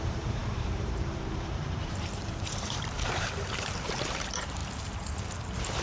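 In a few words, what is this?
river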